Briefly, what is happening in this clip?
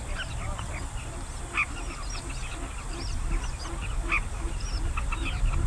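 Many birds calling over one another: short, scattered calls, a few louder than the rest, over a steady low rumble.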